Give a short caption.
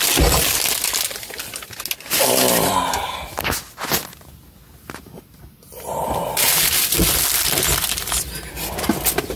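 A thin plastic deli bag and a paper sandwich wrapper crinkling and rustling as they are handled to unwrap a toasted sub.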